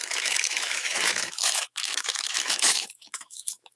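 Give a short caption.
Clear plastic bag crinkling and rustling as it is handled.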